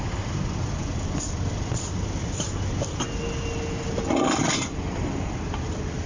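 Steady low rumble of a vehicle engine running nearby, with one short loud noisy burst about four and a half seconds in.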